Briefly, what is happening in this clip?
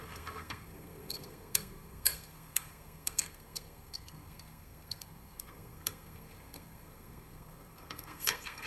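Small clicks, taps and light scraping of fingers handling small phone parts: the new home button and its flex cable being fitted into a Samsung Galaxy S7 Edge's metal mid-frame.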